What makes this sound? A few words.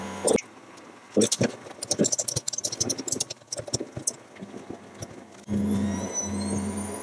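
propeller parts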